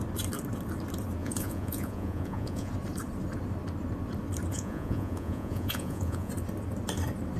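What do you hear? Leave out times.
Close-up chewing and mouth sounds of a person eating soft white bread, with many small wet clicks and smacks and a few sharper ones.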